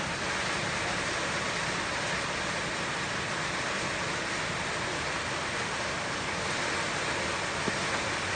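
Steady hiss of heavy rain.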